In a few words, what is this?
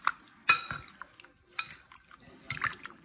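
fork stirring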